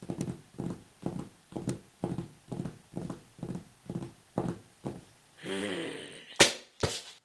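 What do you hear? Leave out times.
Origami paper crinkling and rustling as it is folded.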